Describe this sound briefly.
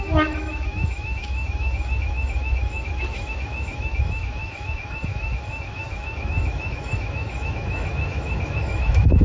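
A pair of Class 20 diesel locomotives working, their English Electric engines running with a low rumble and a high wavering whistle.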